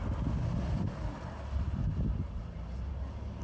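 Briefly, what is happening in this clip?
Wind buffeting a phone microphone outdoors: an uneven, gusting low rumble.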